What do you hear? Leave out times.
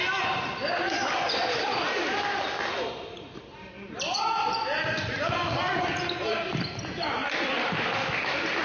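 Live basketball game sound: a ball dribbling and bouncing on a hardwood court, with short impacts, amid the voices of players and spectators.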